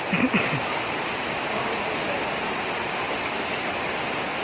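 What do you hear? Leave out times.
Steady hiss of background noise.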